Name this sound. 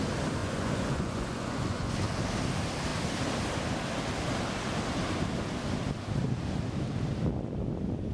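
ocean waves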